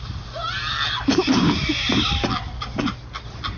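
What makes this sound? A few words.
laughter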